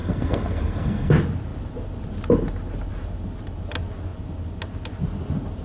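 A Maine Coon kitten's paws thumping and tapping on a cardboard box as it moves about on it. There are two sharp thumps, about one and two seconds in, followed by a few faint ticks.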